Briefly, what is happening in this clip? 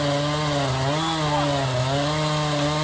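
Chainsaw running at high revs while cutting into the base of a tree trunk, its engine note wavering up and down as it works in the cut.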